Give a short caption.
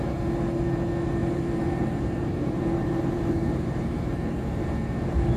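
Heavy construction machinery running steadily, a constant drone with a steady hum over low rumble.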